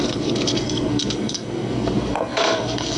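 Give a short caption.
Rubber spatula folding thick muffin batter in a plastic mixing bowl: wet scraping and clicking against the bowl.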